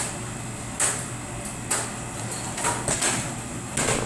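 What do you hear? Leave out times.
Scattered short clicks and taps from handling cake-decorating tools and the turntable, over a steady electrical hum.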